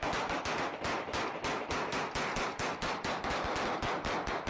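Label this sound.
gunfire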